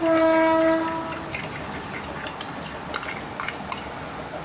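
A horn sounds once near the start: one steady, pitched blast of about a second that fades away. Afterwards a metal spoon stirs slime in a steel bowl, clicking against the rim a few times.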